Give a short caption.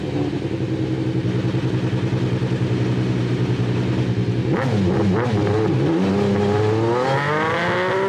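Alfa Romeo 155 V6 TI race car's V6 engine, stationary.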